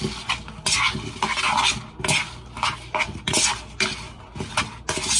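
Metal spoon stirring cut raw potato chunks in a bowl, tossing them in olive oil and seasoning: short scraping strokes, about two a second.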